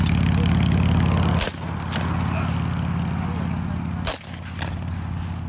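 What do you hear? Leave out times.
Shotguns firing in turn on a trap range.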